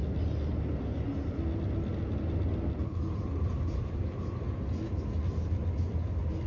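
Steady low rumble of a coach bus's engine and road noise, heard from inside the passenger cabin while driving.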